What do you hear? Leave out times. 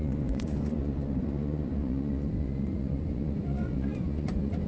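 Airliner cabin noise during the descent to landing: a steady low rumble of engines and airflow heard through the fuselage.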